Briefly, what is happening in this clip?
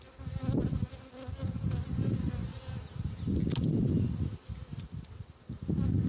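Honeybees buzzing around an opened wooden hive, the buzz swelling and fading again and again. Scattered sharp knocks and clicks come from the hive's wooden boxes and covers being handled.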